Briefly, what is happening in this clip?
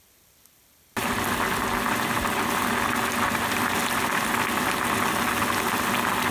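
A pot of galbitang broth with glass noodles and green onion boiling hard and being stirred with chopsticks, a loud steady bubbling over a faint hum.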